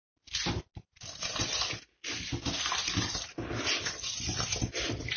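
Soaked basmati rice being poured from a plastic bowl into a pot of boiling water: grains sliding off the bowl and splashing in as a continuous noisy pour that starts about half a second in and grows louder near the end.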